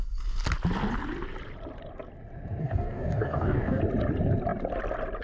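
A sharp splash about a second in, then several seconds of turbulent, churning seawater close to the microphone as a scuba diver enters the sea from a dive boat.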